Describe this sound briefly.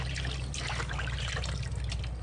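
Water sloshing and splashing in a plastic basin as hands wash pieces of meat, with a few splashy bursts.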